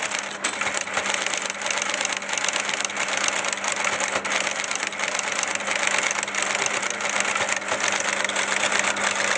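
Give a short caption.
Friden Flexowriter printing out an LGP-30 computer's results: a rapid, continuous clatter of typebar strikes over a steady machine hum.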